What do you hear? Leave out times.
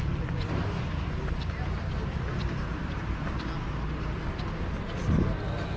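City street traffic.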